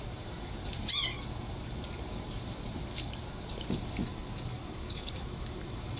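Japanese Bobtail kitten giving one short, high-pitched mew about a second in, amid faint scuffling of kittens wrestling.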